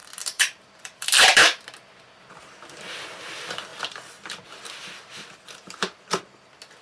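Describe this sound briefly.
Clear packing tape being pulled off its roll in loud ripping bursts and pressed down onto a cardboard box, with rustling and handling noises in between.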